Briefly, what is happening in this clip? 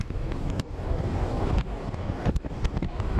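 Car driving across frozen lake ice.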